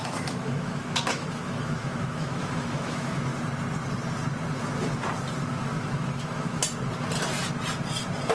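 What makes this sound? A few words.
frying food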